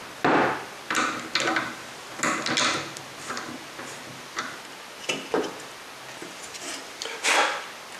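Irregular light knocks, taps and clicks of a wooden table base being handled and worked apart on a workbench, with a longer, louder knock or scrape near the end.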